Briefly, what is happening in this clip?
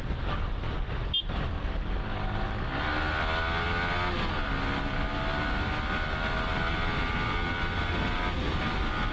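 Yamaha sport bike engine running under way in traffic.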